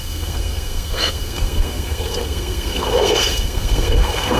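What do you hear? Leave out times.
Water sloshing and splashing in two short spells, over a low wind rumble on the microphone.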